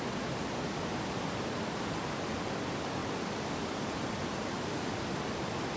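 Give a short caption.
Steady rushing of a river's fast current running over rocks.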